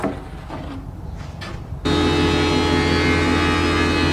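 A wooden board knocks and rubs against a metal rack as it is pulled out. About two seconds in, the steady hum of a running wood planer starts abruptly and carries on at an even level.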